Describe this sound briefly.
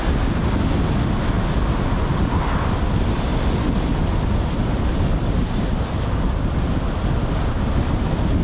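Wind rushing over a car-mounted camera's microphone while driving, with a steady low rumble of road and tyre noise.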